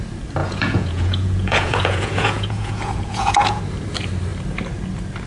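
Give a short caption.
Hands handling a cardboard box and a plastic sleeve: crinkling and scraping.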